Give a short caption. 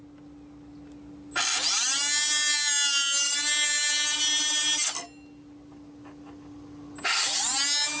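Compact handheld cut-off tool fitted with a drywall, fiber cement and plastic wheel, cutting through a plastic dash bezel.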